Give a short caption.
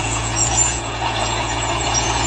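Heavy diesel engine of earth-moving machinery running steadily under work.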